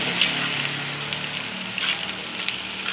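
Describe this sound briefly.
Cabbage sizzling in hot oil in a steel wok, stirred with a metal spatula. The spatula knocks and scrapes against the wok a few times.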